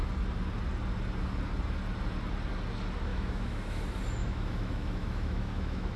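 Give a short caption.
Steady low engine rumble with an even hiss of traffic noise.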